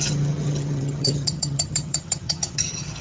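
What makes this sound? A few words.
spoon and bowl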